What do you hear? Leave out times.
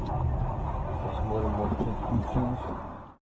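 Road and engine noise inside a moving car, picked up by a dashcam, with a steady hum and voices.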